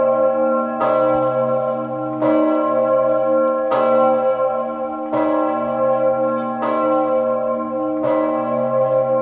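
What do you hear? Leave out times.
Augustin.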